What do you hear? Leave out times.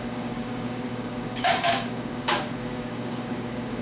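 Steady machine hum in a small room, with a few sharp clacks and knocks of a scoop and metal bin as feldspar powder is weighed out on a scale.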